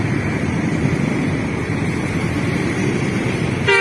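A coach's diesel engine running as the bus pulls out and approaches, under steady road-traffic noise. A short loud horn toot comes right at the end.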